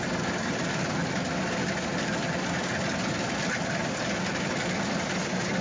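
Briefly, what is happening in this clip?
Kubota DC-108X rice combine harvester's diesel engine and threshing machinery running steadily under load as it cuts wet rice.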